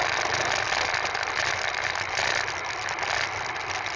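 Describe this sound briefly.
Rattling and knocking of a bike-mounted action camera jolted by the road surface, over a steady rush of wind and tyre noise from a road bike riding on asphalt.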